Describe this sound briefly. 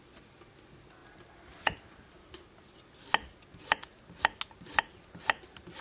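Kitchen knife chopping on a wooden cutting board, cutting carrot.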